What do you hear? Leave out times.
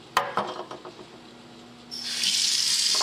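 Tap water running into a bathroom sink.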